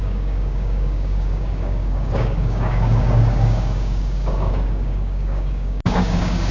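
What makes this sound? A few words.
outdoor ambience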